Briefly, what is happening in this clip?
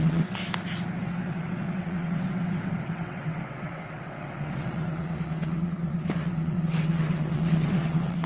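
A 4x4's engine runs steadily as it drives through slushy snow.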